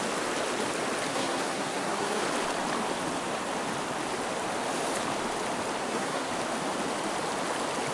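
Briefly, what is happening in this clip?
Steady rush of a shallow mountain stream running fast over rocks.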